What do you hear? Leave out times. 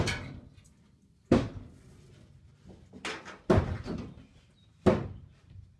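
Loose steel truck grille being knocked and banged against the inside wall of a van-bodied truck.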